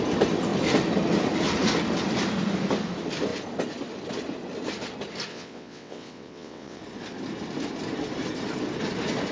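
Passenger coaches rolling past close by, their steel wheels rumbling and clicking over the rail joints. The sound falls away about five and a half seconds in and then builds again as more cars pass.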